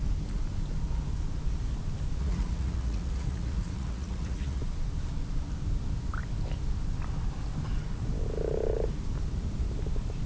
Malton, UK - frogs and toads ...
common frogs and common toads in a garden pond ... xlr sass to zoom h5 ... time edited unattended extended recording ...
Yorkshire and the Humber, England, United Kingdom, 12 March 2022, 20:52